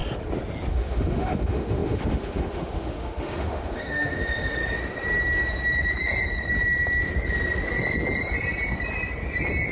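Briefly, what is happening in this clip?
Loaded-car freight train of covered hopper cars rolling slowly past at close range: a steady rumble of wheels on rail with scattered clanks.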